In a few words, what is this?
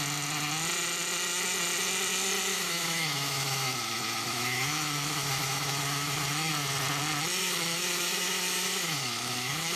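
nitro engine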